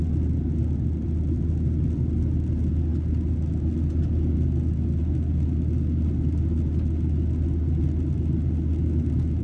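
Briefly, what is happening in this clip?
Steady low rumble inside the cabin of a Boeing 737-800 in flight: the noise of its CFM56 turbofan engines and the airflow over the fuselage, heard from a window seat by the wing.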